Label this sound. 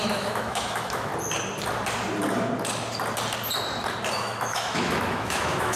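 table tennis ball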